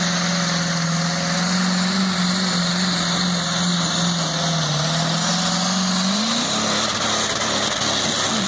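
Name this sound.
pickup truck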